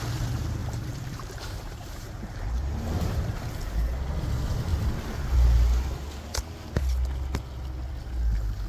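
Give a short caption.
Pickup truck engine pulling under load as the truck crawls over rutted snow, the rumble swelling and easing, under a rushing noise of tyres in the snow.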